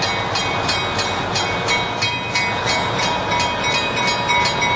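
A bell rings steadily at about three strokes a second over the running rumble of a train.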